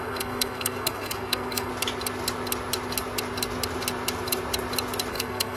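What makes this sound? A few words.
clock ticking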